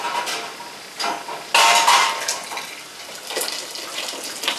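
Metal jar lifter clinking against a glass canning jar and the side of a water-bath canner, with hot water splashing and dripping as the jar is lifted out. The loudest ringing clatter comes about two seconds in, among smaller clinks.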